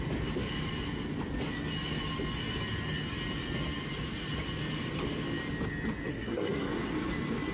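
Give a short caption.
Southeastern electric multiple unit rolling slowly past, with a steady low rumble and motor hum.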